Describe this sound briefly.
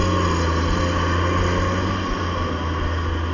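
Komatsu PC210 excavator's diesel engine running steadily under work, with a few sharp knocks and clicks now and then.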